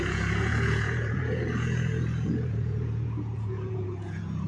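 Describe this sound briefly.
Tractor's diesel engine running steadily.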